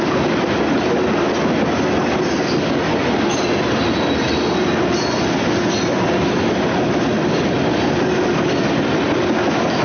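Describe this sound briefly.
Covered hopper cars of a freight train rolling past close by, their steel wheels running steadily on the rails.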